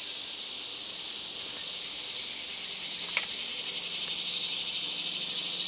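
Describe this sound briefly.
Summer forest insects buzzing steadily.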